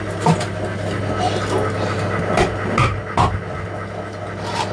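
Large knife chopping through carp on a cutting board, cutting the fish in two: a few sharp knocks, the loudest three coming close together about two and a half to three and a half seconds in.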